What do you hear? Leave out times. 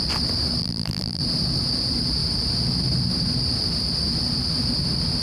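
Steady, faint, high-pitched insect chorus trilling without a break in late-summer woodland.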